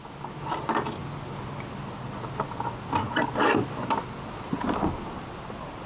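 Metal barrel bolt on a wooden door worked by hand: metallic clicks and a short scraping slide. One click comes about half a second in, a cluster with the loudest slide follows past the middle, and two more clicks come near the end.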